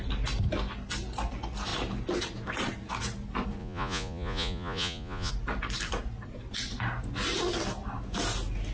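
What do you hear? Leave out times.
Close-miked wet chewing and slurping of enoki mushrooms.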